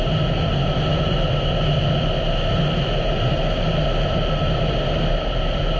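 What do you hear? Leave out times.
2017 Honda Africa Twin's parallel-twin engine running at a steady cruise, mixed with wind and road noise. It holds an even pitch and level throughout, with no revving or gear changes.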